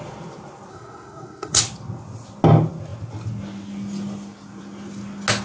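Three sharp knocks of kitchen items handled while ground pepper and spices are added to a bowl of minced meat, the second knock the loudest. A steady low hum starts about halfway through.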